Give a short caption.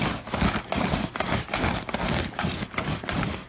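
Hand-held pet hair remover roller rolled back and forth over fabric bedding, giving a steady run of sharp clicks and rubbing as it picks up dog hair.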